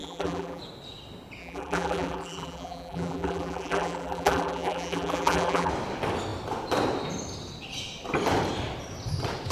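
Squash rally: the ball knocks sharply off racquets and walls, starting about one and a half seconds in, mixed with short high squeaks of court shoes on the hardwood floor.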